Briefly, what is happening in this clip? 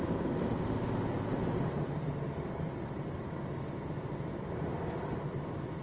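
Detroit Diesel Series 60 diesel engine of a 2002 MCI D4000 coach, heard from inside the bus while it is driving, swelling and easing in turns as the load changes.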